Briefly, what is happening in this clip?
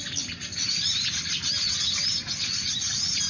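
Small birds chirping and calling from the trees, many quick rising-and-falling chirps overlapping without pause.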